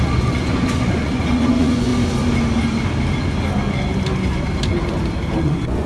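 Vintage wooden Lisbon tram on route 28 in motion, heard from inside the car: a steady low rumble of the wheels on the rails with a faint motor whine.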